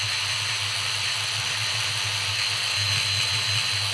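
Sonic Scrubber electric scrubbing brush running with its bristles pressed on a circuit board, scrubbing off baked-on flux and grime. It makes a steady motor whine with a high tone and a fluttering low hum under the hiss of the bristles.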